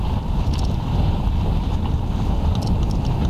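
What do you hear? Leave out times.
Wind buffeting a moving camera's microphone and the steady rumble of a bike rolling fast down a snowy track.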